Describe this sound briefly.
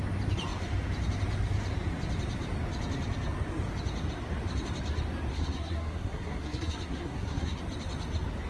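Steady outdoor city background rumble with a faint high chirping that repeats on and off.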